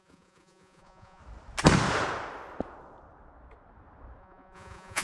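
Two flintlock rifle shots about three and a half seconds apart, each a sharp report that rings off and fades.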